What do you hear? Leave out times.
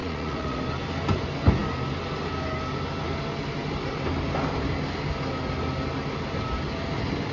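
Volvo side-loader garbage truck running at the kerb, its diesel engine steady under a hydraulic whine that rises and fades as the automated arm lifts, tips and lowers a wheelie bin.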